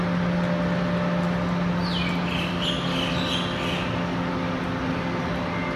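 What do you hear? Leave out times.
Steady hum of a Kaohsiung MRT Red Line train standing at a station with its doors open, its onboard equipment droning.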